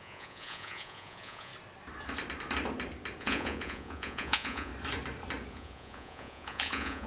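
Water poured into a stainless-steel pressure cooker full of chopped vegetables for about two seconds. Then a spoon stirs the vegetables in the water, with several sharp clinks against the pot.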